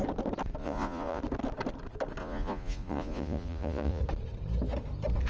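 Irregular clicks and knocks of plastic trim parts and fixings being handled and refitted with a hand tool inside a Porsche 981 Boxster's side air intake.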